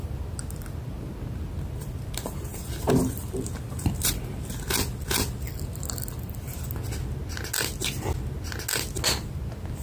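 Thin paper sticker wrapper crinkling and crackling in the hands as a collectible peel-off sticker is slid out and the wrapper put down. About seven short, sharp crinkles, several coming in quick pairs, in the middle and near the end.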